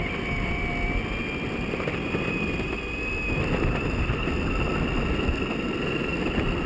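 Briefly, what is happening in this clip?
Electric longboard riding on tarmac: steady wheel rumble and wind on the microphone.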